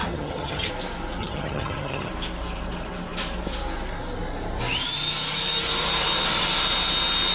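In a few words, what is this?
sink faucet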